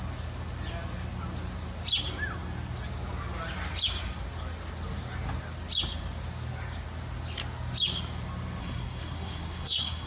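A bird giving a single sharp, high chirp five times, about every two seconds, over a steady low hum.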